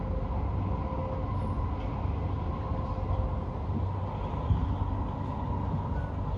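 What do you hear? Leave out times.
Cabin noise of a Kawasaki C151B metro train running between stations: a steady rumble of wheels on the rails, with a steady hum above it.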